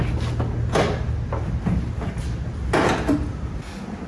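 Two sharp clacks about two seconds apart, with a few lighter ticks between, as objects are handled and set down; a low steady hum underneath.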